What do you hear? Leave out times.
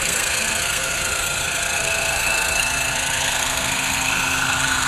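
Radio-controlled scale model Flettner FL-282 Hummingbird helicopter with intermeshing rotors, its engine and rotors running steadily as it descends and lands.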